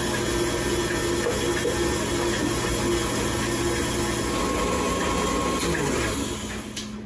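Electric stand mixer running steadily, its beater creaming butter and sugar in a metal bowl; it is switched off near the end.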